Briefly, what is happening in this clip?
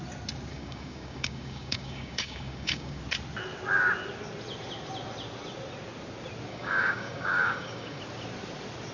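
Crows cawing again and again in short runs of two or three calls.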